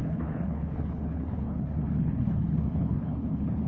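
Business jet's twin rear-mounted turbofan engines, a steady low rumble with a faint whine, as the jet rolls down the runway away from the listener.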